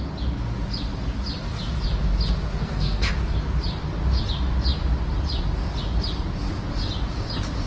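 A bird chirping over and over, short falling high notes about twice a second, over a steady low rumble. A single sharp click about three seconds in.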